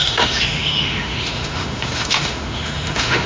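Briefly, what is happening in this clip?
Birds chirping, with a few light knocks and clicks from a person settling into a power wheelchair, over a faint steady low hum.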